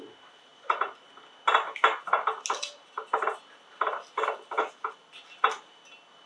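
Light, irregular crinkling and small taps as a paper tea bag is handled in a glass pitcher and its string and tag are hooked over the handle, most of them in a cluster in the middle.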